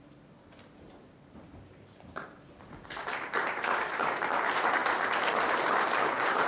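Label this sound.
applause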